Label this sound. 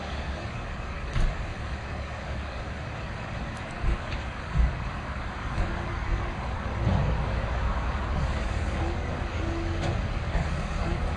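garbage truck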